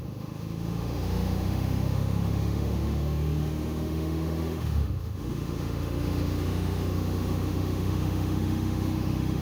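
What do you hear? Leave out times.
Small engine of a home-built reverse trike running under way. Its pitch climbs and falls as it accelerates.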